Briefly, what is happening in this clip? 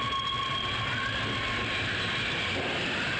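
Big Thunder Mountain Railroad mine-train roller coaster running on its track, heard from the front seat.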